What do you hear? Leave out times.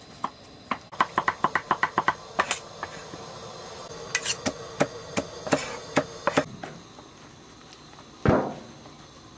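Knife chopping on a wooden cutting board in runs of sharp strokes.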